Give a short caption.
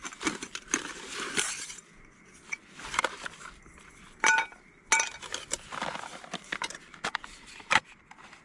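Irregular sharp clicks and knocks, scattered through with soft rustling, like objects being handled and set down.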